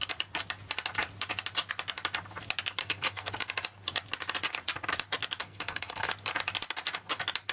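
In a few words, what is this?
utensil on bowl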